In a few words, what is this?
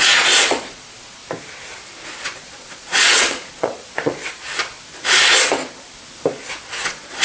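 hand plane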